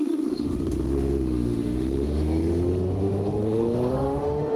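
Big sport motorcycle engine running through a homemade tin-can exhaust, loud. Its pitch dips for about two seconds, then climbs steadily as the bike accelerates.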